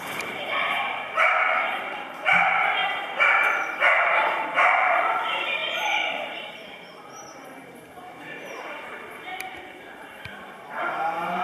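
A dog barking repeatedly, about five loud barks in quick succession in the first half, over the murmur of people in a large reverberant hall.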